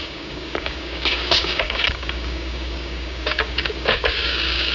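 Soft clicks and knocks of a desk telephone receiver being picked up and handled, then a buzzing tone lasting about a second near the end.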